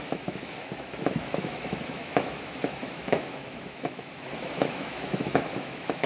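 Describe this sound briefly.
Distant New Year's fireworks and firecrackers going off across a city.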